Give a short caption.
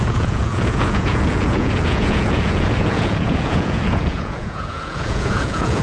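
Go-kart engine running at racing speed under the onboard camera, with wind buffeting the microphone.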